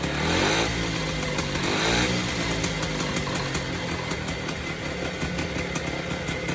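Vintage Isomoto two-stroke motorcycle engine idling, revved up briefly twice, about half a second in and again about two seconds in, then settling back to a steady idle.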